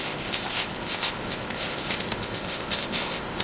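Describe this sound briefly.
Origami paper crinkling and crackling under the fingers as it is pleated and creased, in many small crisp ticks, over a faint steady hum.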